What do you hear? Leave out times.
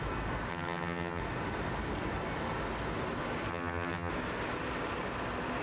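Street traffic on a Hong Kong Island tram route, with double-deck trams and buses: a steady rumble and rattle of vehicles running.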